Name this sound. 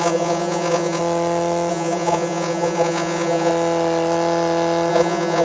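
fire pump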